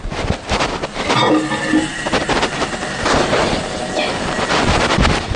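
Handling noise: irregular knocks, clicks and rubbing with no steady rhythm, and a louder thump about five seconds in.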